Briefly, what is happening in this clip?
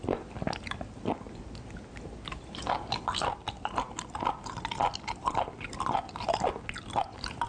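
A person chewing raw spoon worm and other raw seafood close to the microphone.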